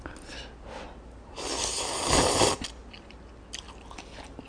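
Instant cup ramyeon noodles being slurped close to the microphone: one long, airy slurp lasting about a second, near the middle. Soft chewing clicks follow.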